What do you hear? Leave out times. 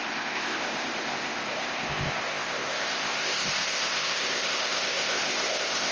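Hurricane-force wind and driving rain, a steady rushing hiss through the trees.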